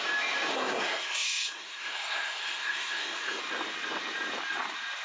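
Freight train rolling past at trackside: a steady rush of wheels on rail with faint high squealing tones, and a short, loud hiss about a second in.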